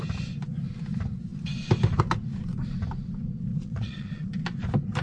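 Clip-lock plastic food container being opened by hand: a few sharp plastic clicks, three close together about two seconds in, as the lid's snap-clips are unlatched and the lid is lifted off. A steady low hum runs underneath.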